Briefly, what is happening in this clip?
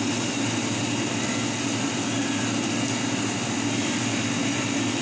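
A steady low mechanical hum with a faint hiss, unchanging throughout.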